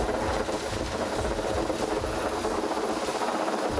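Helicopter hovering overhead while it holds a tower section steady on its line, a loud, steady rotor and engine noise with a repeating low pulse from the blades.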